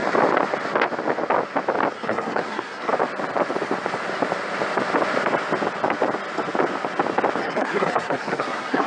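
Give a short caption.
Cabin noise inside a moving Scania OmniCity (CN94UB) single-deck bus: the engine and road noise run steadily under constant loose rattling and knocking from the body and fittings.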